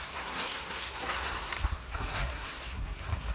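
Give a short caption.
A person wading through a shallow creek in rubber boots, the water sloshing and splashing around the legs over the flow of the stream.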